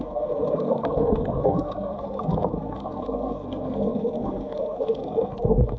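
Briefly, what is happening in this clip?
Muffled underwater sound picked up by a camera in a waterproof housing: water moving and gurgling against the housing, over a steady low hum.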